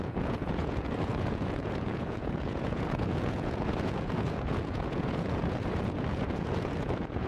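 Steady wind noise on the microphone of a camera strapped to a motorcycle rider's arm at riding speed, with the motorbike and road noise mixed in underneath.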